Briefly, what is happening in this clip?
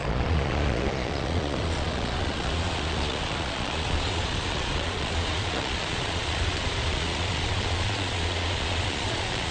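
Steady rush of water pouring over a concrete weir into a shallow creek, with some wind on the microphone.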